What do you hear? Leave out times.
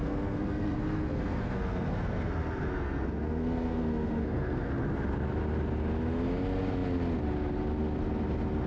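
Racing kart's single-cylinder engine heard onboard at speed, its pitch dropping as it slows for corners and climbing again as it accelerates out, several times over, with wind rushing past.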